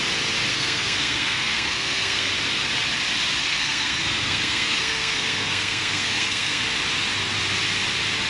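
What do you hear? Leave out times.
Plastic recycling washing line running: steady hissing machinery noise.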